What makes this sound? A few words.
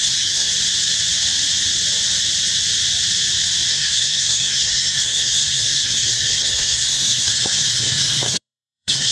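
insects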